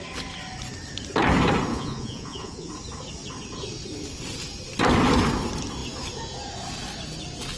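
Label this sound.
rooster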